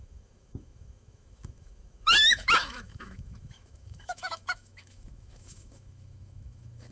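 A puppy and a chicken tussling: one loud, shrill, wavering cry about two and a half seconds in, then three short yelps about two seconds later.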